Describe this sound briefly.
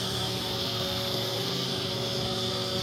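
KATO mobile crane's engine running at a steady pitch while it hoists a prefabricated wall panel, with a thin high whine alongside.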